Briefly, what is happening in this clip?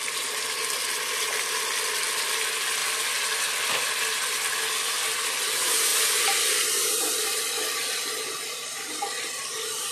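Sliced tomatoes sizzling in hot oil with fried onions in an aluminium pressure cooker.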